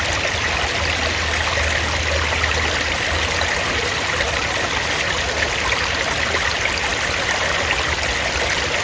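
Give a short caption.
Shallow stream water running over and between rocks, a steady rush of flowing water.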